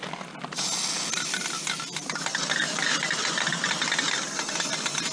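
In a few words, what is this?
spray paint can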